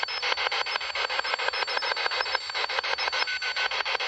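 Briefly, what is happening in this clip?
Spirit box sweeping through radio stations, played through a small external speaker: a steady hiss of static chopped into rapid, even pulses as it jumps from frequency to frequency.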